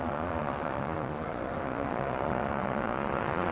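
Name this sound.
car engine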